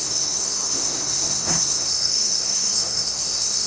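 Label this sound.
insect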